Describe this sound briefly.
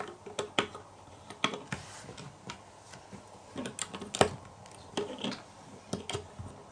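Plastic Lego bricks clicking and tapping as they are handled and pressed together, in scattered quiet clicks.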